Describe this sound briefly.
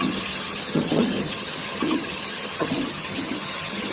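Fish pieces sizzling in hot spice paste in a steel pot with a steady hiss, while a wooden spatula stirs them, scraping and knocking irregularly against the pot as the fish is sautéed in the masala.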